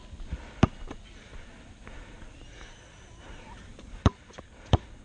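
Basketball bouncing on an outdoor asphalt court: one sharp bounce about a second in, then two more near the end as the ball is dribbled, with heavy breathing between the bounces.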